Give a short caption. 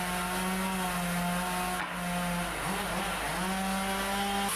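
Large vertical band sawmill running and cutting a log: a loud steady machine hum whose pitch dips and recovers again and again, with stretches where it holds steady.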